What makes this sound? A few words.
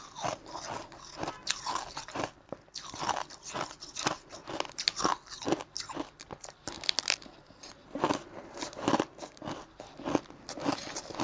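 ice chewing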